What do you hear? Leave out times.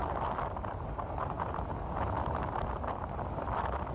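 Strong tropical-storm wind buffeting the phone's microphone in a steady loud rumble, over storm surf breaking on the shore.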